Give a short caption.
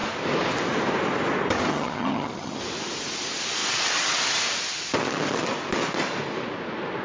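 Gemstone 'Obsessed' 225-shot compound firework cake firing: five loud bangs of bursting shots over continuous crackling.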